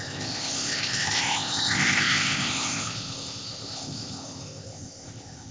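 A vehicle passing by on the street, its noise swelling to a peak about two seconds in and then fading away, over a steady low rumble of traffic.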